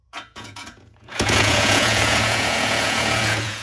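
BMW 328i's N52 straight-six starting: the starter cranks in quick pulses for about a second, then the engine catches with a loud flare about 1.2 s in and drops back toward idle near the end.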